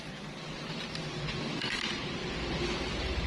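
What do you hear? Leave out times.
Sharp clicks and snaps, about a dozen at irregular intervals, as a knife is pushed into and pulled out of a rigid plastic (kydex-style) sheath and handled over paper.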